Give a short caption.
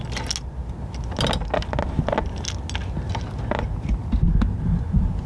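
Keys jingling on a key ring at the steering column, mixed with scattered clicks and rattles of hands working a wiring plug under the dash, and a few dull knocks.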